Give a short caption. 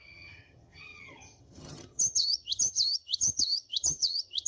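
Caged cinereous tit (gelatik batu) singing loudly.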